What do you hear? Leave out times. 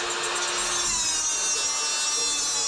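Small electric angle grinder grinding a metal part clamped in a vise, running loud and steady with a high whine whose pitch wavers as the load changes.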